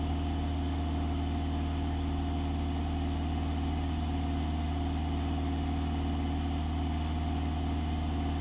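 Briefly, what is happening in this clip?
Piston engine and propeller of a single-engine light airplane running steadily in cruise flight, a constant low drone heard from inside the cockpit.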